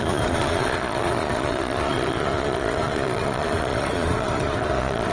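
G-scale model train running on the layout: a steady rumble and hum with faint clicks, starting to fade near the end.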